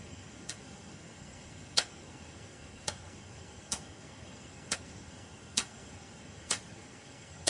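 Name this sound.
impacts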